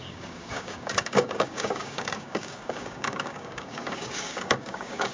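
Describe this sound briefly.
Hands handling the plastic dashboard cowl and instrument cluster parts of a motorcycle, giving a run of irregular plastic clicks and knocks.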